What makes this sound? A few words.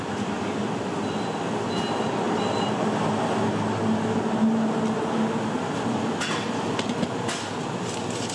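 kitchen noise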